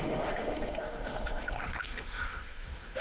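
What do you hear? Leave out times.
Splash of a person jumping into a swimming pool, heard with the microphone under water: muffled bubbling and rushing water. Water sloshes around the microphone as it bobs at the surface.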